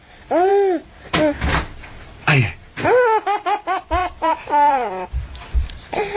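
A baby laughing hard, a string of high-pitched squealing laughs with a quick run of short staccato laughs about three to four and a half seconds in.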